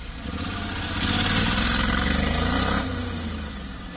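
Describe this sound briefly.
Honda NC750S DCT's parallel-twin engine revving up and dropping back again and again as the motorcycle is ridden through tight cone turns.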